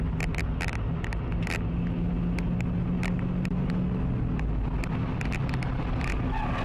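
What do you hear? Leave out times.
Car engine running with steady road noise and many sharp clicks and knocks.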